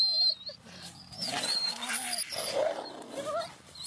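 Wolves whining in high, wavering squeals during an excited face-licking greeting, the loudest squeal right at the start.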